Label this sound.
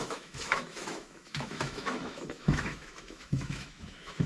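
footsteps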